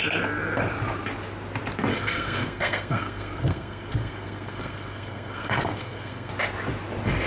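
Scattered light taps and scuffs of a red lory moving and playing on a wooden desktop, in irregular single clicks a second or so apart.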